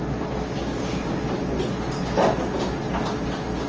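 Steady low mechanical hum with a pulsing rumble underneath and a steady tone, and a brief clatter about two and a half seconds in.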